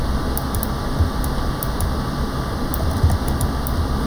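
Scattered light clicks of a computer mouse and keyboard, more of them in the second half, over a low steady room hum.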